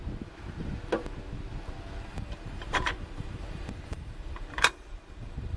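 Three sharp metallic clinks about two seconds apart, the last the loudest, as tools knock against metal while a hand works down in a car's engine bay. Under them runs a low rumble of microphone handling noise.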